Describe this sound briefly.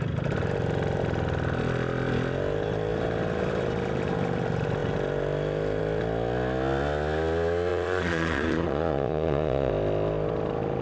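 Yamaha SS Y110 motorcycle engine running under way, its pitch rising and falling several times as the throttle is opened and eased off.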